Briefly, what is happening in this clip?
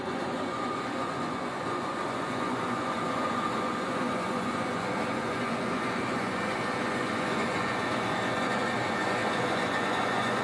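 Water forced through a DN100 (4-inch) orifice plate in a steel test pipe: a steady rushing hiss from the flow and cavitation, growing slowly louder as the pressure drop across the plate is raised and cavitation develops.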